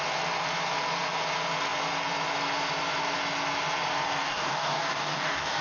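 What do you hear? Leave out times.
Pressure washer running steadily, driving a Kränzle mud-sucker sludge pump; the pump's outlet hose gushes water onto a tarpaulin. A steady low motor hum sits under a continuous rushing, splashing water sound.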